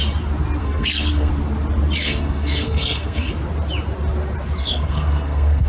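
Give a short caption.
Small birds calling outdoors.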